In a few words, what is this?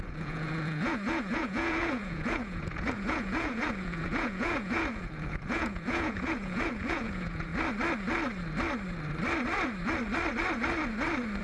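RC car engine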